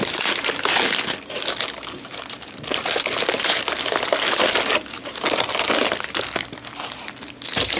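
Foil trading-card pack wrappers crinkling as they are handled, in irregular bursts of crackling.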